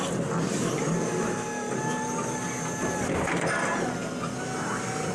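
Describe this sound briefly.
Crown electric stand-up reach truck working at the racks: a steady motor whine over a busy mix of mechanical noise.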